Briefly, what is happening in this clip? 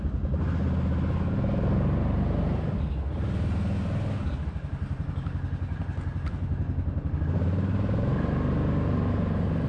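ATV engine idling with an even pulsing beat and a few light clicks.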